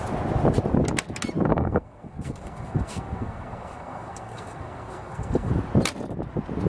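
A Jeep Grand Wagoneer's door being worked by hand: a cluster of handle and latch clicks about a half to one and a half seconds in as it opens, then more clicks and a sharp knock about five and a half seconds in as it is closed, over a steady outdoor hiss.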